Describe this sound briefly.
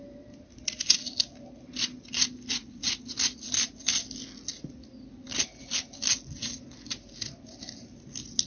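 Serrated knife slicing through a raw onion held in the hand, a quick run of short, crisp crunching cuts in irregular bursts with brief pauses. A faint steady low hum sits underneath.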